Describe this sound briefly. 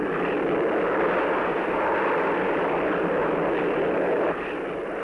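Hawker Siddeley Harrier jet noise from its Rolls-Royce Pegasus engine: a loud, steady rush whose character jumps abruptly several times.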